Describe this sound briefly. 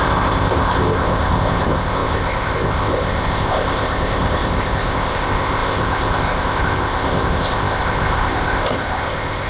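Steady low rumble of engines or machinery, with faint voices in the background.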